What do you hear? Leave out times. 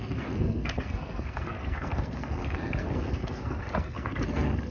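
Wind rushing over the microphone of a mountain bike riding fast down a dirt trail, with a steady rumble and scattered sharp clicks and rattles.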